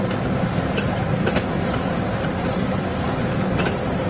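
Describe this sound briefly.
Mutton gravy sizzling and bubbling as it cooks dry in an open pressure cooker, a steady even noise, with a few sharp clicks of the spatula against the pot as it is stirred.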